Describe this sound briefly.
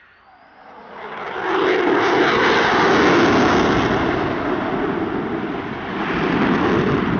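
F-22 Raptor's twin Pratt & Whitney F119 turbofan jet engines at display power.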